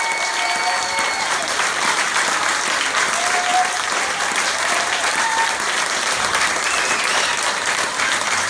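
Concert audience applauding steadily, with a few short calls rising out of the clapping.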